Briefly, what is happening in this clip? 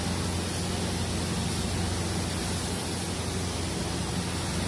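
Gravity-feed compressed-air paint spray gun hissing steadily as paint is sprayed onto a car's bonnet, over a steady low hum.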